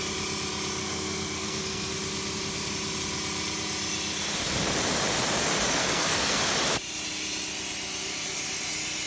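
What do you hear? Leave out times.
Ford gasoline engine of a Grimmer Schmidt 125 CFM skid-mounted air compressor running steadily, with a strong steady hiss over the engine note.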